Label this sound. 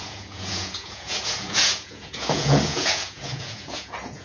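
stroller frame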